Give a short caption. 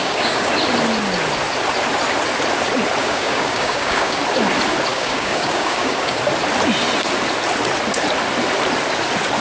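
Steady rushing of running water, with scattered short clicks and knocks.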